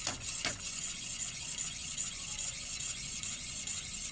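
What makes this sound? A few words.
brake disc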